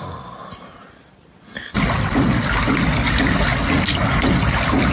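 Water-like trickling and bubbling from a cat fish-game app on a tablet, setting in about one and a half seconds in, with a few sharp taps, one louder, as a cat's paw hits the screen.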